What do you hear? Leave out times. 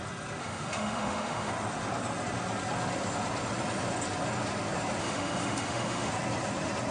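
Peerless 9" x 16" horizontal bandsaw running without a cut, its motor and blade drive giving a steady mechanical hum.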